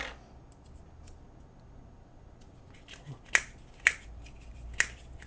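Hard plastic deodorant stick clicking sharply four times in the second half as it is handled and turned, with a brief crinkle of plastic wrapping at the start.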